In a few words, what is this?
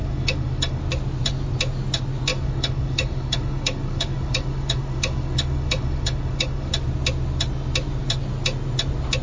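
ticking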